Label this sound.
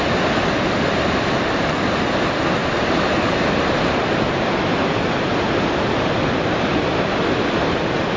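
flowing water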